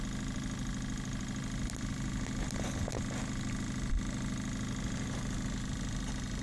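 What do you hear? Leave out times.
Rewound CPU fan running as a Bedini pulse-motor battery charger, giving a steady hum.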